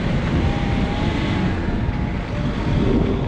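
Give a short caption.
Wind buffeting the microphone and road and engine noise from a Mercedes van driving along, picked up from a camera held outside the driver's window; a steady, loud rush.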